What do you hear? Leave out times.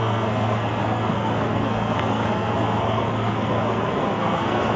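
Boat outboard motor running at a steady cruising speed, a constant low hum, with the rush of water along the hull and wind on the microphone.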